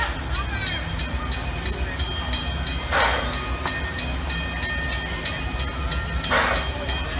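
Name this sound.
steam locomotive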